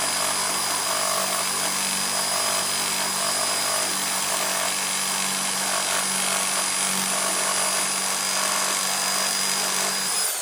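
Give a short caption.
Electric jigsaw running steadily with a high motor whine.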